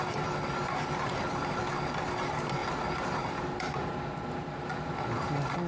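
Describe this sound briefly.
Thin-sliced garlic sizzling in olive oil in a sauté pan as it toasts toward light brown, with light clicks and scrapes of metal tongs stirring it against the pan. A steady background hum runs underneath.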